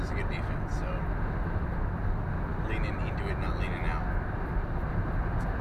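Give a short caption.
Steady low road and engine rumble inside a moving car's cabin, with faint, indistinct voice sounds at times.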